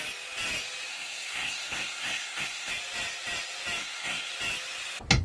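Angle grinder fitted with a wood-carving disc, running steadily as it rasps away wood from a log. A few loud knocks come in the last half second.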